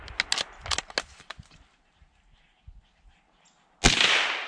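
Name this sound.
gunshot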